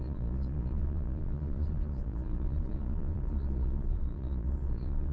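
Steady in-cabin running noise of a 2005 Honda CR-V with a 2.0 16V petrol engine, driving at an even pace: a constant low engine drone mixed with road noise, without revving up or down.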